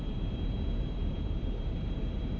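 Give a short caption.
Helicopter engine and rotor noise heard inside the cabin in flight.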